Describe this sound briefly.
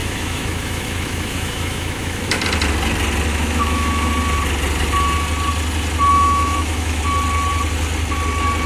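Manitou telescopic handler's diesel engine running steadily.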